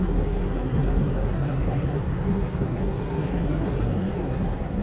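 Car driving along a town street, heard from inside the cabin: a steady low engine hum with an even road and tyre hiss.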